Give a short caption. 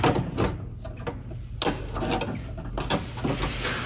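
Plastic air intake tube and blue silicone coupler handled and pushed into place on the engine: irregular clicks, knocks and short scrapes.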